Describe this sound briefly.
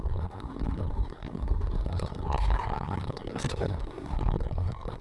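Very loud, distorted vehicle noise, as from a dash-cam-style recording.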